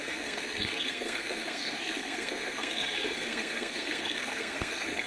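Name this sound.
stream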